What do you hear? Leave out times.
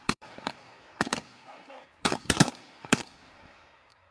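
AK-47-pattern assault rifles (7.62×39 mm) firing on a range.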